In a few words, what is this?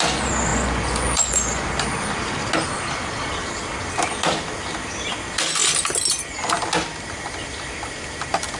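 microwave oven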